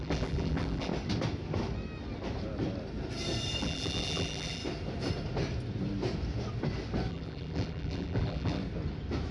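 Passenger train coach running at speed, heard from inside: a steady rumble with wheels clicking and knocking over rail joints and points. About three seconds in there is a high squeal lasting about a second and a half.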